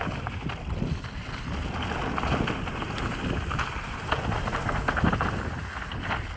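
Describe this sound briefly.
Mountain bike riding downhill on leaf-covered dirt singletrack: wind buffeting the microphone, tyres rolling over dirt and dry leaves, and the bike rattling over bumps.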